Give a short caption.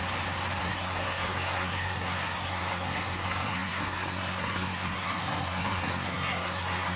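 Heavy diesel machinery running steadily: a Caterpillar 330D hydraulic excavator's engine droning under work, with no distinct knocks or impacts.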